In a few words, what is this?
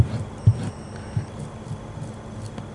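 glue stick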